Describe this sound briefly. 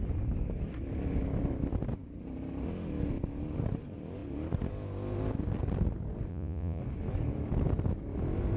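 KTM 990 Adventure R's V-twin engine running as the bike rides a gravel track, the throttle rising and easing off, with a few brief dips in the engine note.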